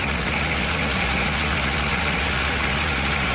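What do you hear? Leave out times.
Tecnam P2002 Sierra's Rotax 912 engine and propeller heard inside the cockpit in flight: a steady, unchanging drone.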